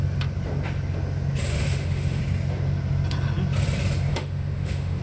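Metal hand tools working a rocker-arm valve adjuster on a Cummins diesel: a wrench and screwdriver on the adjusting screw and locknut, giving short metallic clicks and brief scrapes, during a valve lash adjustment. A steady low engine hum runs underneath.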